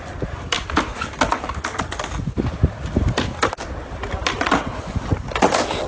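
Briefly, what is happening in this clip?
Skateboard wheels rolling on concrete, with repeated sharp clacks of the board and trucks hitting the ground and a concrete box during ollie-to-manual attempts.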